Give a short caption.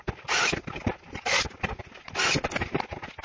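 Workshop handling of a plywood sheet on a workbench.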